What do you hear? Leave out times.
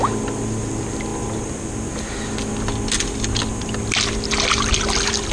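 Steady low motor hum from the fishing boat.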